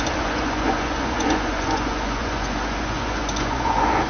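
A few faint computer mouse clicks, spaced a second or more apart, over a low steady hum.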